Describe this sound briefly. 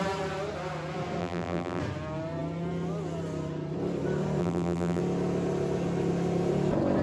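Drag-racing motorcycle engines running at a high idle and revved in rising sweeps.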